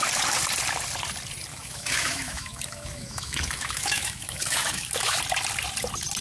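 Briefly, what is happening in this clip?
Wet mud and water splashing and dribbling in irregular bursts as stinging catfish are scooped out of shallow pond mud by hand and with metal bowls.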